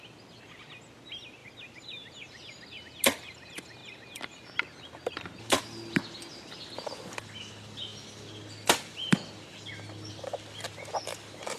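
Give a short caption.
A compound bow being shot.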